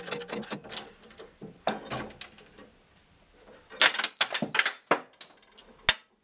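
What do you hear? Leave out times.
A 12-ton hydraulic jack in a shop press forcing the press-fitted crank pin out of a Minsk motorcycle crankshaft flywheel.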